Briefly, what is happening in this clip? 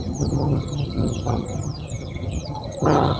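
Indian Robin nestlings begging.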